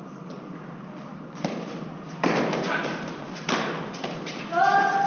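An Eton Fives ball is struck with gloved hands and hits the court's concrete walls in a rally. There are four hard smacks, roughly a second apart from about one and a half seconds in, each ringing briefly off the walls, and a player calls out near the end.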